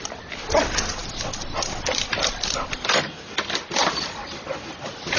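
Dog lapping water from a toilet bowl, a quick run of wet licks and splashes, then the click of a door knob and latch about four seconds in.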